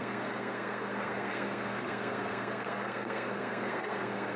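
Roller hockey rink ambience: a steady low hum under an even rushing noise, with a few faint clicks.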